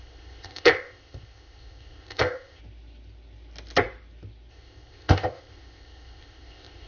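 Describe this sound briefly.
Kitchen knife cutting an onion on a wooden cutting board.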